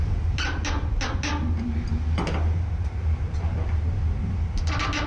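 Adjustable spanner working on an SWA cable gland on a steel container wall: short metallic clicks and scrapes in a few clusters, over a steady low engine hum.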